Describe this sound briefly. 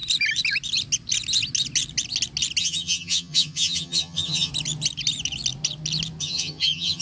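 Kingfisher nestlings begging in the nest burrow.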